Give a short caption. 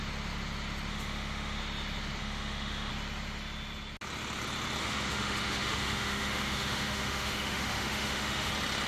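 Fire truck's diesel engine running steadily close by.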